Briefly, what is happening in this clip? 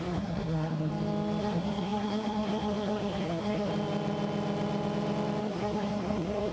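DJI Phantom 2 quadcopter's motors and propellers buzzing loudly close to the on-board camera, a steady multi-toned drone with wind rush on the microphone.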